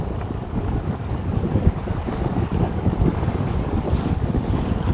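Strong wind buffeting the microphone, a loud rough rumble that swells and dips in gusts.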